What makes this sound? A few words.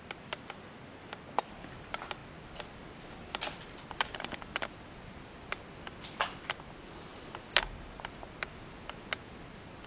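camera handling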